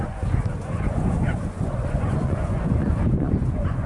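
Hunting dogs barking and yelping, faint over a steady low rumble.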